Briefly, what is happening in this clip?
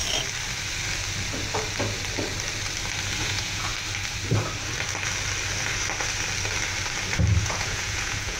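Sliced radish, onions and tomatoes sizzling in a cast iron kadai while a spoon stirs and scrapes through them, with a few sharp knocks.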